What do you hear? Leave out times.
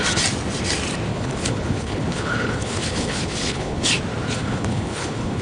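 Fingers rubbing wet white pipe-clay paste into the carved grooves of a wooden club: a run of rubbing strokes at an uneven pace, as the slippery ochre is worked into the incised line work.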